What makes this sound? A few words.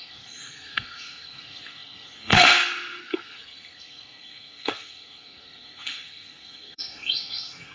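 rifle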